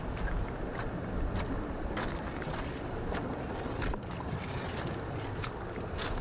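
Water sloshing and splashing with wind rumbling on the microphone, broken by irregular sharp clicks or splashes.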